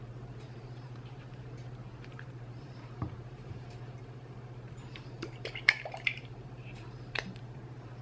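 Tableware handling: a soft knock as a plate is set down on the table, then a few sharp clicks and taps as a bottle of hot sauce is picked up and handled, the loudest a click a little after halfway, over a steady low hum.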